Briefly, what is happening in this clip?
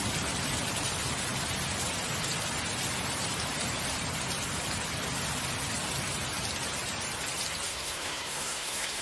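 Steady rain falling.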